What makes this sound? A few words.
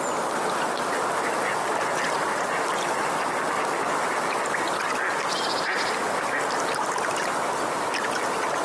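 sea birds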